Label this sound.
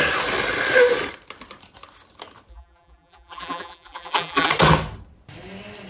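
cling wrap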